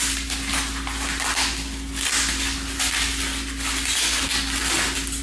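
Packing material rustling and crinkling in irregular bursts as exhaust parts are pulled out of their box, over a steady low electrical hum.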